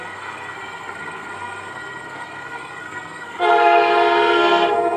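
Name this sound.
train horn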